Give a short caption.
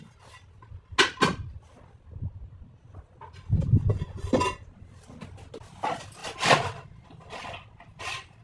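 Porcelain floor tiles being handled, set down and cut on a manual rail tile cutter: scattered sharp clinks, taps and scrapes of ceramic and metal.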